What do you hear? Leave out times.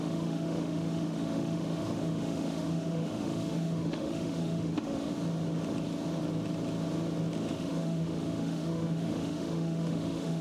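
Antique Ski Nautique ski boat's inboard engine running at a steady cruising speed, its pitch held even throughout, over the rush of wind and water past the hull.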